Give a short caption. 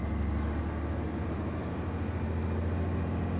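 Bus engine running under way, heard from inside the passenger cabin.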